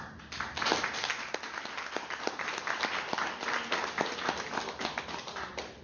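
Audience applauding, building up in the first second and stopping abruptly just before the end.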